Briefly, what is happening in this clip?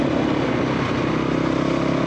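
KTM 350 EXC single-cylinder four-stroke dirt bike engine running under way.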